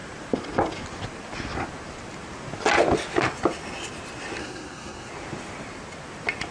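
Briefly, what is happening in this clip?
Handling noise from a small plastic TARDIS model being picked up, tilted and knocked against a wooden tabletop.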